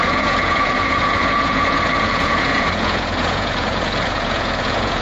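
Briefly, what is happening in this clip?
KamAZ 55111 dump truck's V8 diesel engine idling steadily while the loaded tipper body is raised.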